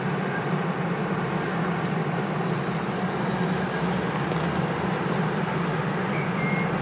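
DB class 152 electric locomotive hauling a container freight train as it approaches, giving a steady low rumble and hum.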